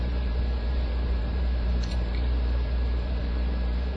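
Steady low electrical hum with an even hiss over it, and a few faint light clicks.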